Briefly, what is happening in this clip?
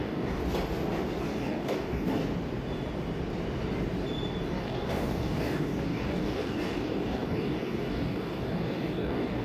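New York City subway train running on the tracks: a steady rumble with the wheels clicking over rail joints at irregular intervals.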